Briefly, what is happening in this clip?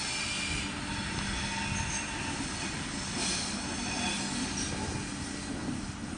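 Bluebird diesel railcar running past at low speed over curved track and points: the diesel engine hums steadily while the wheels squeal high on the curves.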